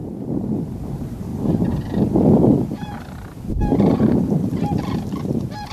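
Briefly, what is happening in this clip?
A flock of sandhill cranes calling: overlapping rolling, rattling calls that swell in several waves.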